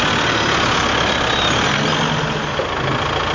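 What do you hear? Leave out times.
Forklift engine running, a loud, continuous mechanical noise with a low hum that comes and goes.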